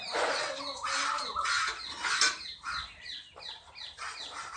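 Crows cawing over and over in short, harsh calls that fall in pitch. Mixed in is the hiss of milk squirting from a cow's teats into a metal pail as she is milked by hand.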